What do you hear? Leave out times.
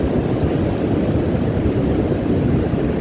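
Ocean surf washing onto a sandy beach, mixed with wind buffeting the microphone: a steady low rumble with no distinct breaks.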